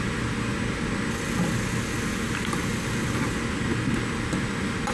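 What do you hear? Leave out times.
Steady background hum of room ventilation, with a few light metallic clicks as a 10 mm wrench tightens the steel nuts on a wiper basket's top hub.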